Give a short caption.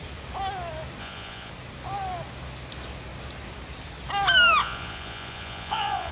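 Gulls calling.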